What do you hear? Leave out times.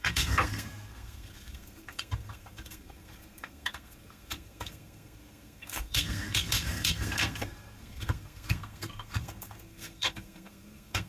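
A wood chisel worked by hand into pine, making repeated bursts of rapid, crisp clicking and crackling as it cuts the wood fibres, with short pauses between the bursts.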